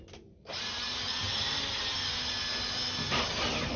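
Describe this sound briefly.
Cordless drill with a hole saw cutting through a plastic bucket lid. The motor spins up with a rising whine, stops briefly.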